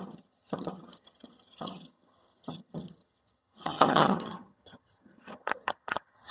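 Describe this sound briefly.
Blue painter's tape being peeled off the chrome of a freshly spray-painted truck grille in a series of short ripping pulls.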